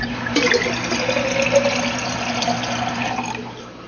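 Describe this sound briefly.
Kitchen faucet running water into a glass, the pitch rising as the glass fills.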